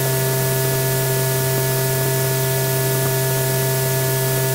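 Steady electrical hum with faint hiss, the background noise of an old film soundtrack; no other sound.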